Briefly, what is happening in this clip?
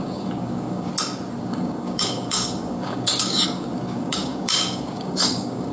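Metal spoon clinking and scraping against a ceramic bowl of chili while scooping, about ten sharp clinks at irregular intervals.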